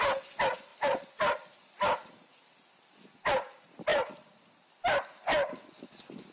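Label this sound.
dog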